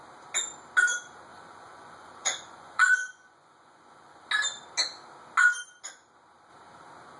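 African grey parrot making short, sharp clicks, about eight of them in pairs half a second apart, each with a brief squeaky ring.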